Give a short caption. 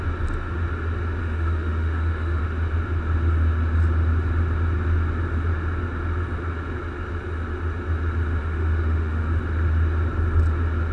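BMW E36 M3's straight-six engine heard at its twin exhaust tips.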